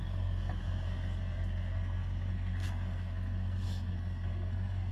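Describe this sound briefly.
Ford F-250 pickup's engine running steadily at low revs as the truck crawls along a rutted mud trail.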